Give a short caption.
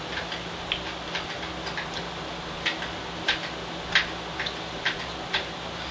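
Steady hiss and a low hum.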